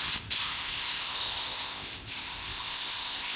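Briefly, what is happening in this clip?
Gravity-feed paint spray gun hissing as it sprays blue paint onto a truck hood, its air supply reduced to about 35 to 40 psi.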